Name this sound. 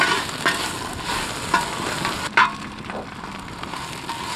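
frying pan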